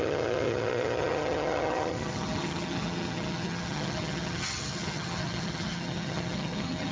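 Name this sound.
train horn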